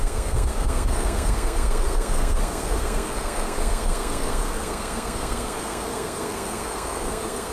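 Honeybees buzzing in a steady hum, a colony crowded outside the hive and feeding on honey spilled during extraction. A low rumble on the microphone in the first half fades out about four and a half seconds in.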